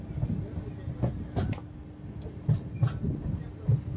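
Express passenger train running on the rails: a steady low rumble broken by irregular sharp clacks and knocks as the wheels cross rail joints.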